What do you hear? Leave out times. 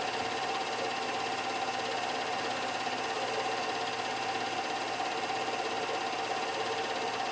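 Film projector running: a steady mechanical whir and clatter from the motor and film-advance mechanism.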